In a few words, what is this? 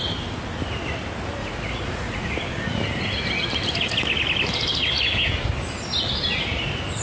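birds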